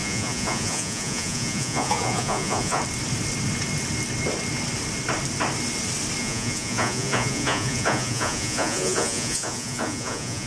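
Steady hum and hiss of commercial kitchen ventilation and hot-holding equipment, with a faint high whine. Over it come clusters of sharp clicks and clatters as metal tongs strike and scrape the stainless steel pans while grilled chicken breasts are moved.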